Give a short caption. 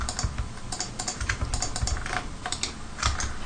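Computer keyboard keys being pressed in short, irregular clicks, fairly faint, as shortcuts are tapped while editing in 3D software.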